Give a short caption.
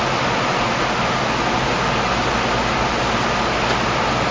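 Steady whirring hiss and hum of an electric fan running.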